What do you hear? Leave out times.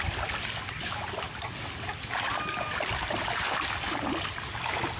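Water splashing and trickling irregularly as a large fishing net is hauled through shallow pond water.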